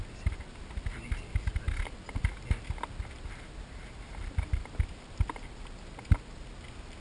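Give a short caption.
Dog shifting about right against the camera.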